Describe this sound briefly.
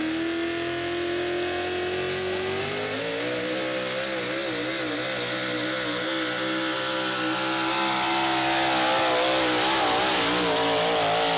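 Pickup truck's engine at full throttle pulling a weight-transfer sled in a truck pull.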